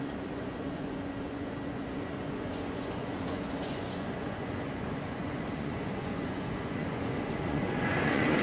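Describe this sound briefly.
Airbus A330-200's twin turbofan engines on takeoff: a steady whine at low power.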